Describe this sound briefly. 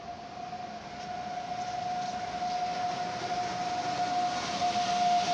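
PKP Intercity EU44 Husarz and EU160 Griffin electric locomotives hauling a passenger train along the platform.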